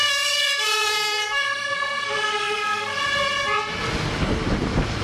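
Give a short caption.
German fire engine's two-tone siren (Martinshorn) alternating between a high and a low note.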